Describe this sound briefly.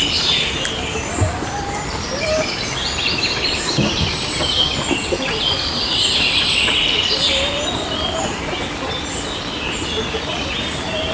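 Small songbirds calling.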